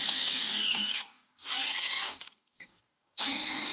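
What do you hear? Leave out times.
Cordless drill with a hex driver running self-tapping screws down through a steel trailer-tongue base plate, in four runs.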